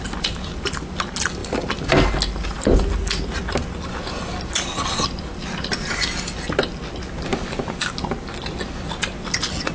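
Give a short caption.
Close-miked chewing and mouth sounds of someone eating an omelet, with a metal fork clicking and scraping against a ceramic plate.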